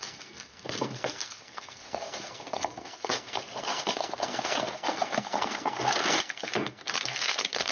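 A cardboard blind box being opened by hand, then a foil blind bag crinkling as it is pulled out and handled. Many small crackles and taps, growing busier near the end.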